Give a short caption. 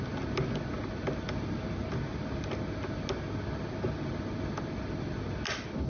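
A pick and tension wrench working the pins of a Tesa T60 dimple lock cylinder.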